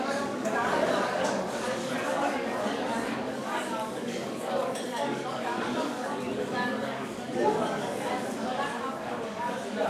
Köpenicker Allee, Berlin, Deutschland - Canteen Mensa KHSB
Lunchtime at University, Olympus LS 5